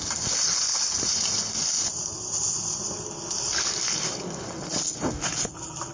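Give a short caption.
Weeds and dry leaf litter crackling and rustling in irregular bursts as weeds are pulled from mulched ground and pressed down into a plastic five-gallon bucket.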